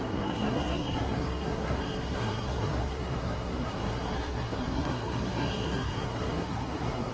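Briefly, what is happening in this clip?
PATH PA-5 subway train pulling out of an underground station: a steady low rumble of the cars rolling along the rails, with a high whine that comes and goes.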